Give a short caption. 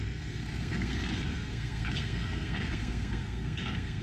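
A tracked excavator's diesel engine running steadily while its demolition grab works the ruins.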